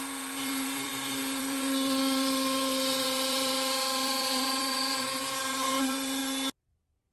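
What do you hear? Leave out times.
Handheld rotary tool running at a steady high speed, its small bit enlarging a hole in a hedge cutter's plastic housing.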